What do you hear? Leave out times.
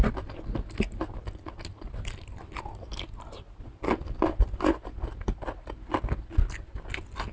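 Close-miked chewing of a mouthful of rice and side dishes, with wet mouth clicks and crunchy bites.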